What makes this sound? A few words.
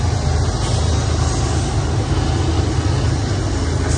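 freight locomotive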